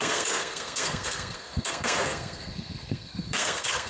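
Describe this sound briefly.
Large rocks hitting a tensioned retractable greenhouse roof covering, thrown to simulate hail: a dozen or so sharp impacts at irregular intervals, several in quick succession.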